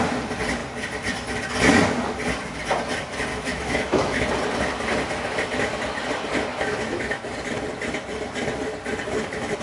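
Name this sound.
car engine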